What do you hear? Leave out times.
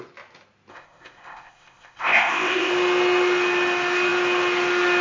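A few clicks and knocks.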